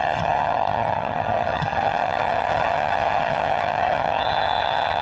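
Steady din of a football stadium crowd. A long, steady high whistle note comes in near the end, the referee stopping play for a free kick.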